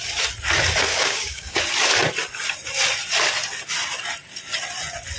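Stiff silver glitter ribbon and bouquet wrapping crinkling and rustling as they are handled, in irregular crackles with short pauses.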